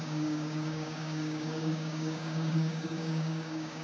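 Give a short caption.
Round-pad electric drywall sander with a dust-extraction hose running against a patched wall: a steady motor hum with the hiss of abrasive and air drawn through the hose.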